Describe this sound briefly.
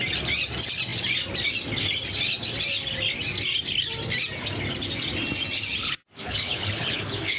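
Alexandrine parakeet chicks squawking.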